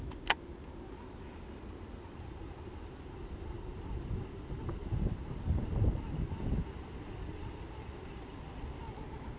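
Wind buffeting the microphone as a low rumble that swells in gusts about halfway through, with a single sharp click about half a second in as a hand works a baitcasting reel.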